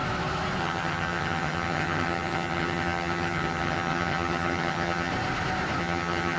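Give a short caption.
Engine of a mowing machine running steadily, with a hydraulically driven rotary brush cutter spinning as it mows through tall grass and weeds.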